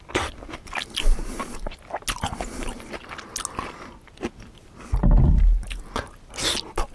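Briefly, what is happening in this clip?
Close-up eating sounds of rice and fried fish taken by hand: chewing, crunching and wet mouth clicks in an irregular run.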